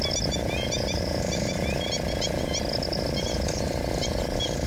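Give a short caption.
Wetland animal chorus.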